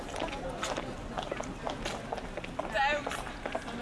ambience in franciscan garden, old town, Prague. people seem to appreciate this lovely place. sounds of kids from the nearby kindergarden and steps from pedestrians.
(SD702, Audio Technica BP4025)
Prague-Prague, Czech Republic, 2 October 2012